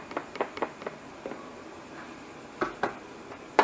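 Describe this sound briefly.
Cookware and utensils knocking and clinking on a pan and a glass jar.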